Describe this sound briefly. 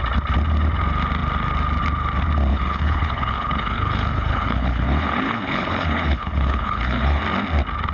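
Dirt bike engine running hard, revving up and down as it is ridden fast over a sandy off-road track, with heavy wind rumble on the microphone.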